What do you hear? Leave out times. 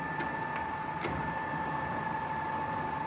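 Nuttall Generation 350 geared-head centre lathe being started: a clunk as the motor switches on and a low hum.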